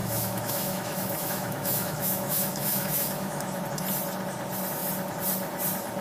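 Soft, repeated scraping and rustling of cut fruit pieces sliding out of a plastic bowl into a blender jar, a few times a second, over a faint steady hum.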